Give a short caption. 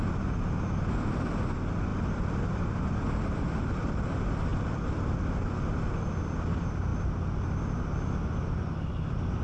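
Honda 650 motorcycle engine running steadily at cruising speed, with heavy wind and road rush over the microphone.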